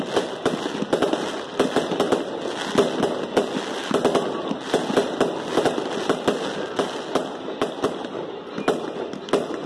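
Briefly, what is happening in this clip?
Aerial fireworks display.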